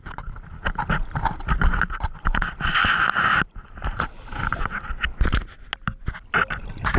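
Underwater sound of a scuba diver exhaling through the regulator: several bursts of rushing, bubbling noise, mixed with many sharp clicks and knocks from the camera housing being handled.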